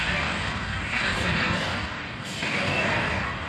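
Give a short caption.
Freight train of tank cars rolling past.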